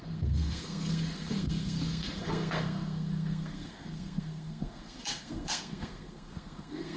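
A wooden interior door pushed open with a low thump about half a second in, followed by a low steady hum. Two sharp clicks come a little past the middle.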